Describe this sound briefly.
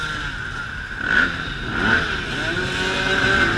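A stream of dirt bikes riding slowly past, their engines revving up and down one after another.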